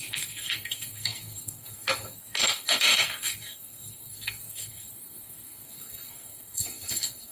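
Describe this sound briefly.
Hard plastic legs and caster wheels of a hair dryer's five-legged rollabout base knocking and clicking as they are handled and fitted together.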